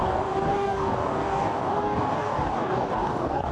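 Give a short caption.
Late Model Stock race car's V8 engine heard from inside the car at racing speed.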